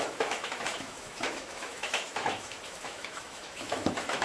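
Steady patter of water: a tap that will not shut off runs into a sink while rain falls, making a constant noise.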